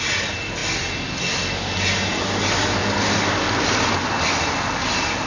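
Exhaust of the 1927 Vulcan 0-4-0T saddle-tank steam locomotive Jeddo Coal 85, chuffing evenly about twice a second. A low rumble under the chuffs grows louder through the middle.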